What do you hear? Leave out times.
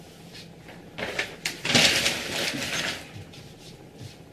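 Handling noises around a 3D printer bed.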